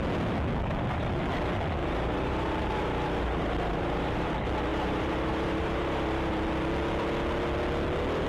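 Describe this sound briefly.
Go-kart driven hard around an indoor track, heard from on board: a constant rough noise, with the kart's motor note rising on the straights and dropping back into the corners over and over.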